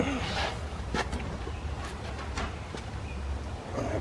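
A removed car seat being manoeuvred out through a rear door: a short grunt of effort just after the start, then several sharp knocks and clicks of the seat's plastic and metal frame bumping the door opening.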